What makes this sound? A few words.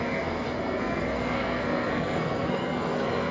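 helicopter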